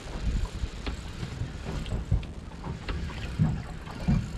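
Wind buffeting the microphone on an open boat at sea, a gusty low rumble, with a few light knocks.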